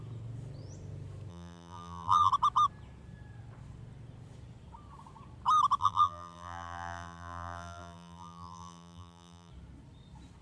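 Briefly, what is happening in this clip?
Zebra dove calling.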